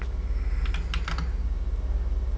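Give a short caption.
Scattered, irregular clicks of a computer keyboard being typed on, over a low steady hum.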